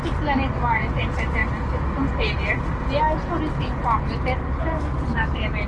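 Steady low drone of a jet airliner's cabin during service in flight, under a murmur of passengers and cabin crew talking.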